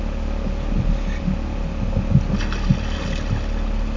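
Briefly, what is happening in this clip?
Steady low wind-and-water rumble on the water, with a few dull knocks against the kayak.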